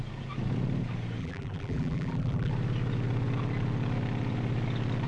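Tank engine running with a steady low drone that steps up in loudness about half a second in and again about one and a half seconds in, then drops away near the end.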